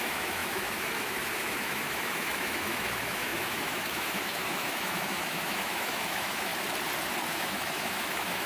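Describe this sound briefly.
Shallow, rocky creek flowing over stones and small riffles: a steady, even rush of water.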